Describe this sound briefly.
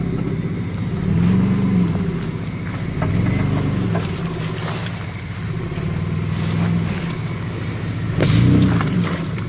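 Mitsubishi Pajero Sport's engine revving up and falling back again and again as the 4x4 pushes through deep mud ruts, with scattered knocks and clicks.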